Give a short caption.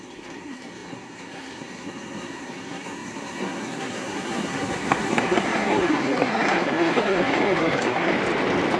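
Narrow-gauge steam train of goods wagons running past.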